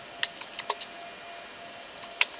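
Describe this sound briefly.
Typing on a computer keyboard: short, separate key clicks in small irregular clusters with pauses between them.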